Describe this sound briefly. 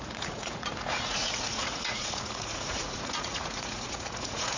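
Beaten egg sizzling on a hot flat griddle, with scattered clicks and scrapes of a metal spatula turning the egg rolls.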